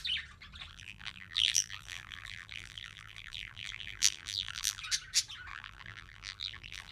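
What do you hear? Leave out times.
A flock of budgerigars chattering and warbling without pause.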